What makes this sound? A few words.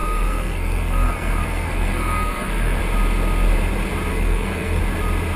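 backup alarm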